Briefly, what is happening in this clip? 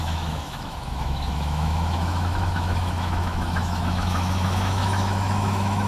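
Bulldozer's heavy diesel engine working.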